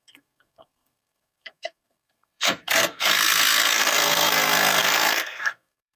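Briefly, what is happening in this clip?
Hand tools clicking and knocking against metal fittings.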